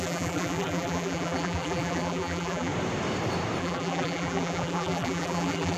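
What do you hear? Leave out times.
Passenger train running past on a far track, its wheels rolling over the rails in a steady noise.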